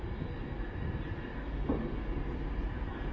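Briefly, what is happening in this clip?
Avanti West Coast Class 390 Pendolino electric train pulling out of the station, a steady rumble of wheels and running gear.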